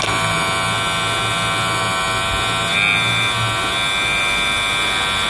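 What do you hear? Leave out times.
Hydraulic pump of an RC O&K RH6 PMS model excavator whining steadily while the arm and bucket are worked.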